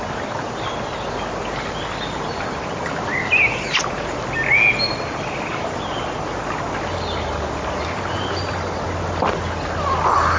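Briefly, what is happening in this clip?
Steady faint hiss with a few short, high bird chirps scattered through.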